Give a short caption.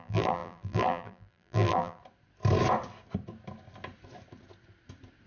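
Chef's knife cutting an onion on a wooden cutting board, knocking on the board with each stroke.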